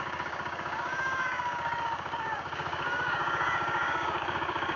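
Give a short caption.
Single-cylinder diesel engine of a BST Shakti 130 DI power tiller running steadily with a rapid, even chugging pulse as the tiller drives along. Voices call out over it.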